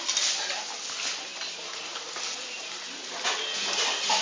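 Metal spoon scraping and clicking against a stone dolsot bowl as bibimbap is stirred, with scattered sharp clicks.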